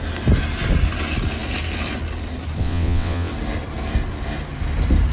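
Wind buffeting the microphone in gusts, a low rumble, over the hiss of skis sliding on snow, which fades after about two seconds.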